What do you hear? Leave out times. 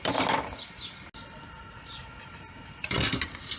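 Raw meatballs dropped by hand into a pot of boiling water.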